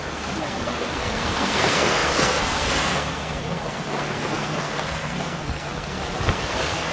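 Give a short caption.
Small waves washing onto a sandy beach.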